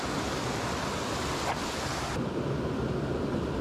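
Mountain creek water rushing steadily. About two and a half seconds in, the bright hiss drops away abruptly, leaving a duller rush.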